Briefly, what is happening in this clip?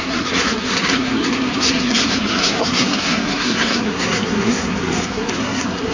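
Paper towel rubbing along the seam of an aluminium motorcycle engine crankcase, wiping off excess ThreeBond sealant, as faint scratchy scrubbing over a steady background hum.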